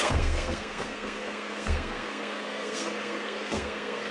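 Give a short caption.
Knocks and thumps of a large wall panel being handled, fitted and pressed into place against a wall, about eight in all.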